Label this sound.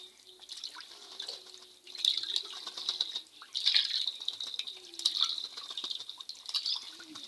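bird splashing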